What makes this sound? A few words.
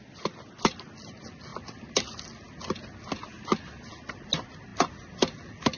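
chopping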